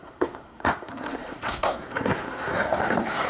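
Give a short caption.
Cardboard box being opened by hand.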